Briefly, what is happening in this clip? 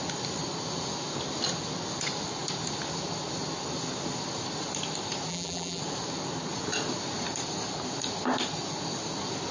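A knife cutting through soft dough and tapping on a wooden cutting board: scattered light knocks at irregular intervals.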